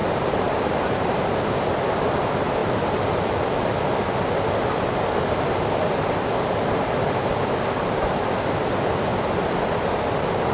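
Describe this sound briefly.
Steady rushing of a flowing river, an even noise that does not rise or fall.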